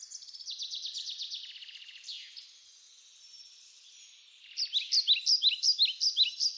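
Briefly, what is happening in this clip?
Songbirds singing: runs of quick, repeated high chirps and trills, broken by short pauses.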